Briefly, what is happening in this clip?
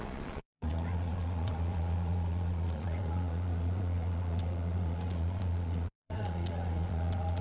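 Bus engine and drivetrain heard from inside the cabin while driving: a steady low drone with a thinner whine above it that drifts slowly in pitch.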